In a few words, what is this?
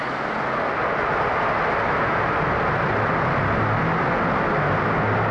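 water turbine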